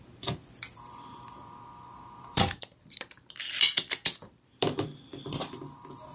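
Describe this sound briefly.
Spring-loaded solder sucker (desoldering pump) being cocked and fired to pull molten solder off a pin.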